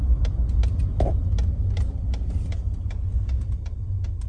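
Truck moving slowly, heard from inside the cab: a steady low engine and road rumble with irregular light ticks, about four a second, over it.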